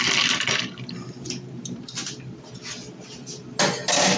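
A metal spoon stirring ice cubes in a mug of iced coffee and milk, the liquid sloshing and ice knocking for about the first second, then faint light ticks. Two short, louder noises come near the end.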